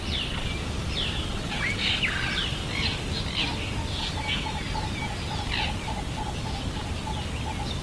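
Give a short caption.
Birds calling over a low steady rumble.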